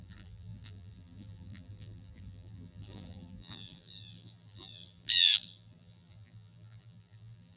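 Blue jay calling: a short series of quick, high, downward-sliding notes, then one loud harsh call about five seconds in.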